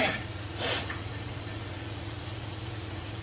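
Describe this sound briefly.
A fork and spoon scrape and clink against a nonstick pan while cooked biryani rice is tossed with the masala.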